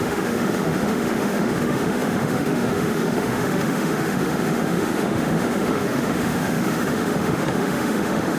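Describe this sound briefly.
Cessna 150 in cruise, heard from inside the cabin: its four-cylinder Continental O-200 engine and propeller drone steadily and loudly.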